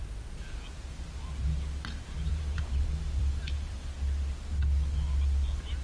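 Wind buffeting the microphone in gusts, a low rumble that swells and fades. A few sharp knocks of a volleyball being struck stand out, the loudest about one and a half seconds in and two more over the next few seconds.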